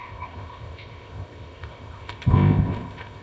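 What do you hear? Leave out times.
Stainless steel dishes.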